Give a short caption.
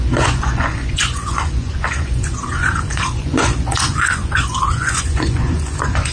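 Close-miked chewing of a bite of frozen red bean and taro ice cream bar with the side teeth.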